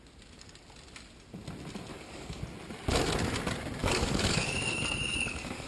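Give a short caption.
Downhill mountain bike passing close on a dirt trail: tyres crunching and skidding on dirt.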